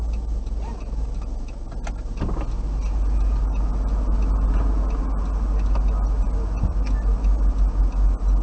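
Car engine idling, heard from inside the cabin through a dashcam microphone: a steady low rumble that begins to pulse from about six and a half seconds in, with a faint ticking.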